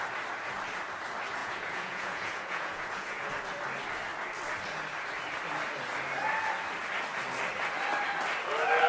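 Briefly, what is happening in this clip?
Audience applauding steadily.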